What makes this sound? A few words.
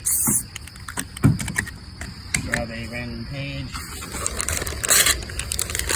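spray can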